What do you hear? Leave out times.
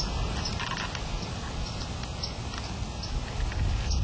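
A chihuahua gnawing on a piece of wild hog meat: faint, scattered crunches and clicks over a steady low rumble, with birds chirping faintly.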